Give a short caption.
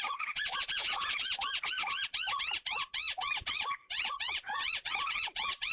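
Mixed recording of paddy-field waterbird calls used as a hunting lure.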